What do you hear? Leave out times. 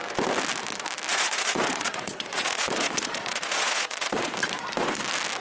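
Aerial fireworks display.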